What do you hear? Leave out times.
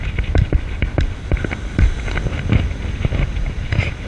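Strong sea wind buffeting a small action camera's microphone: a gusting rumble full of irregular crackles and knocks, with a faint steady whine underneath.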